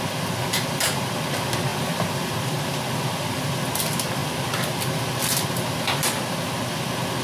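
A kitchen knife tapping sharply a few times on a wooden cutting board as a red pepper is sliced, over a steady low mechanical hum.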